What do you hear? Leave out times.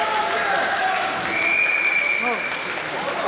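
Indistinct overlapping voices and chatter echoing in a large sports hall, with no clear speech.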